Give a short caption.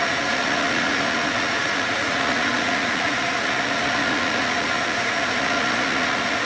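Steady mechanical hum, with several held tones, running evenly without change.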